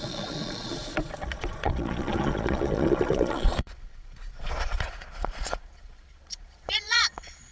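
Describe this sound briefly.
Underwater scuba breathing through a regulator.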